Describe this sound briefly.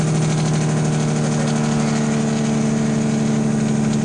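Semi-truck diesel engine droning steadily inside the cab while cruising downhill at highway speed.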